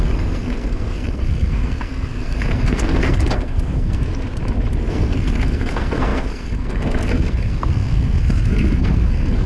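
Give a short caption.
Wind buffeting the camera microphone while a Norco mountain bike descends a dirt trail, its tyres rolling over packed dirt and loose rock and the bike rattling and knocking over bumps throughout.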